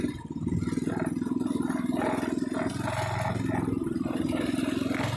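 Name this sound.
mini bike engine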